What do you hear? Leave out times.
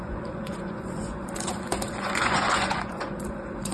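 Dry carved-soap shavings clicking and crackling as fingers sift and pinch them in a plastic tub: scattered light clicks.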